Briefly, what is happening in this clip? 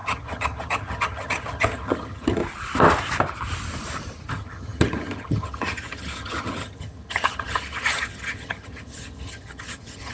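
Scissors cutting through a sheet of suede leather.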